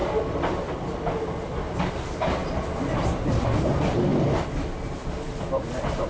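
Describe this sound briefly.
Running rumble of a passenger train heard from inside the carriage, with irregular sharp clicks as the wheels pass over the track.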